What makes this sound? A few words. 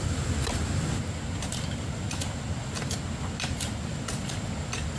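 taps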